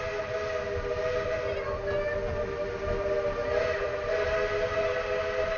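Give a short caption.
Whistle of a narrow-gauge steam locomotive sounding one long, loud blast of several notes together, over a hiss of steam.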